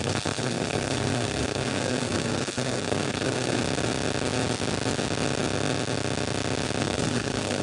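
A steady, even rushing noise with a few faint clicks.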